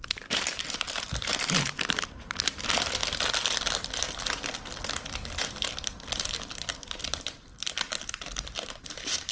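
Crinkling and crackling of a plastic Twisties cheese snack bag as it is handled and pulled open with both hands, in rapid irregular bursts with short breaks.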